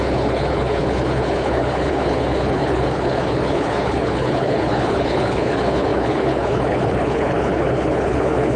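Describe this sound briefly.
Steady low drone of a Boeing 757-200's jet engines and the airflow around it, heard from inside the passenger cabin in flight.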